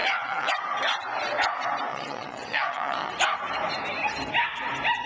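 A dog barking repeatedly: short, sharp, high barks, seven or eight of them at uneven intervals.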